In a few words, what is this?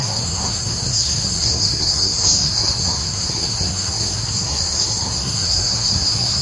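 insects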